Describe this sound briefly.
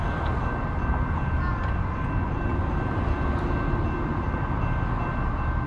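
Railroad grade-crossing bells ringing steadily over the low rumble of an approaching Metra commuter train led by an EMD F40PH-2 diesel locomotive.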